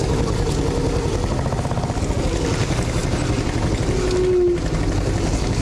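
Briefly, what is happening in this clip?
A vehicle's engine running steadily under load, with a continuous low rumble of travel over a rough dirt road.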